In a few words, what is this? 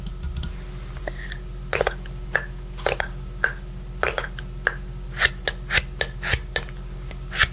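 ASMR clicks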